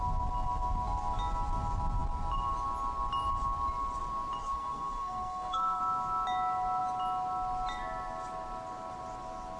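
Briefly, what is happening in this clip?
Wind chimes ringing: scattered, irregular strikes of several metal tones, each ringing on and overlapping the next.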